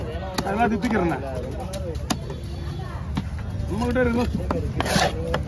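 A heavy fish-cutting knife scraping scales off a trevally and chopping on a wooden log block, giving a few scattered sharp knocks, with voices talking alongside.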